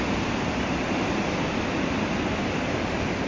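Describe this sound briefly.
Heavy surf breaking and washing in, a steady, unbroken rush of wave noise.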